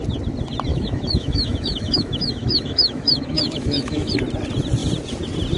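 Baby chicks peeping: a quick run of short, high chirps that fall in pitch, about three a second, strongest in the middle, over a low background rumble.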